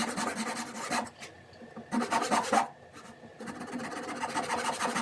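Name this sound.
rasp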